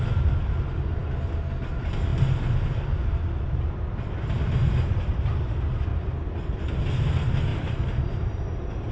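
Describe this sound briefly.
Freight train of double-stack container cars rolling past close by.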